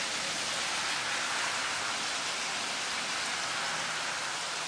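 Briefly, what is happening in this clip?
Heavy rain pouring steadily, a dense hiss of rain on ground and plants.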